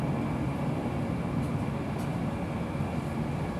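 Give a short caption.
Cabin noise inside an InterCity 225 Mk4 coach at speed: a steady rumble of wheels on rail and air past the body.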